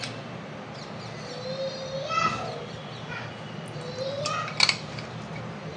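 Birds calling in the background: short chirps and a few harsher calls. There is a sharp click about four and a half seconds in.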